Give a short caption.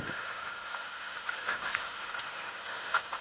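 Mountain bike rolling downhill over a dirt and rock trail, heard faintly through a helmet-mounted camera: irregular clicks, knocks and rattles from the bike over the bumps, over a steady faint hiss.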